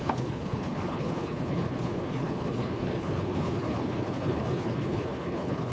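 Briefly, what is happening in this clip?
Steady engine and road noise inside the cabin of a moving bus as it drives away from the station stop.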